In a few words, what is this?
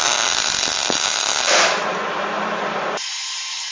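welder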